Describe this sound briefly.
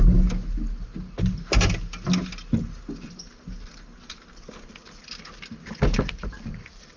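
Knocks, thumps and clicks from a fish being unhooked and handled in a small fishing boat.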